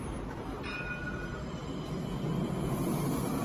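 T9 tram running past close by along the platform, its rolling rumble growing steadily louder, with a brief faint high squeal about a second in.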